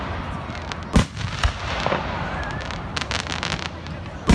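Fireworks going off: two loud bangs, one about a second in and one near the end, with a smaller pop just after the first and a quick run of crackling in between.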